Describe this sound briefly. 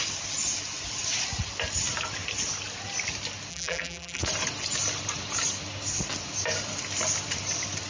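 A wooden spoon stirring and frying down mutton, tomatoes and freshly added yogurt in hot oil in a clay pot. Oil sizzles steadily under irregular knocks of the spoon against the pot.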